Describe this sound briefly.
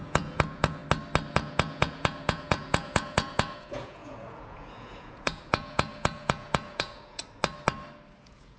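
Hammer blows on the centre of a Honda Accord's front wheel hub, knocking the CV axle loose.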